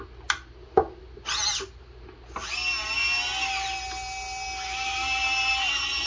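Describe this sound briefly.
Small knocks and clicks.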